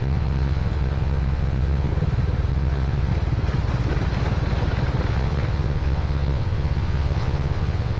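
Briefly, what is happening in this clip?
Motorcycle engine running steadily at low revs as the bike rolls down a gravel track, with a constant low rumble and a hiss of tyre and gravel noise over it.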